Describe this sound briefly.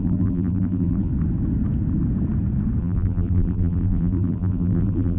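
Steady, loud wind rush buffeting the camera microphone from the airflow of a tandem paraglider in flight.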